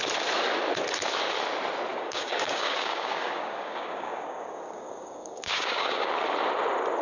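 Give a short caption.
Several hunters' shotguns firing.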